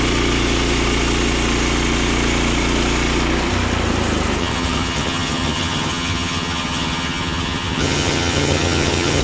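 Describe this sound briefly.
Woodland Mills HM122 portable bandsaw mill running as its blade is pushed through a pine log, its small gasoline engine running steadily.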